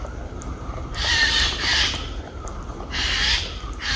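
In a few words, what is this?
bird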